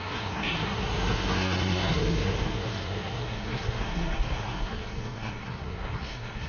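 Street traffic heard from a moving vehicle: a motor vehicle's engine hum and tyre noise swell about a second in and fade again a couple of seconds later, over steady road noise.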